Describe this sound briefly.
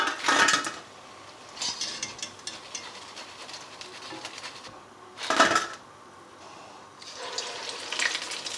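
Medu vadas deep-frying in hot oil: a steady sizzle, with a metal wire skimmer clinking and scraping against the pan and a few louder clatters.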